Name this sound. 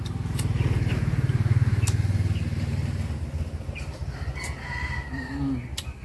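rooster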